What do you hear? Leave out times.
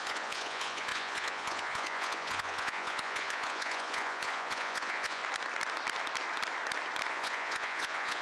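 Sustained applause from many people clapping, a dense, steady patter of claps that holds at one level throughout.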